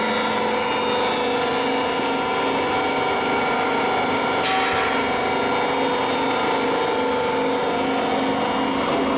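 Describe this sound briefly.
MK-65 screw oil press running steadily under load while pressing nigella (black cumin) seeds: its electric motor and gearbox give a steady mechanical drone with several constant whining tones.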